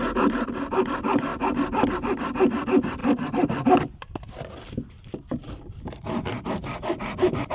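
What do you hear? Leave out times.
Hand pruning saw cutting through a bark-covered branch on a wooden table.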